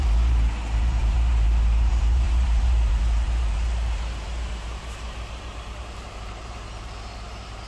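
Running electric wall fan blowing its airflow onto the microphone, heard as a loud, gusty low rumble for about the first four seconds. The rumble then eases off, leaving the quieter, steady whir of the fan.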